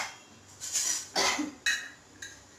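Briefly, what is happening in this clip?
Steel kitchen containers and utensils clinking and knocking together.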